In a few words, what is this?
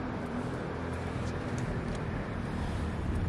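traffic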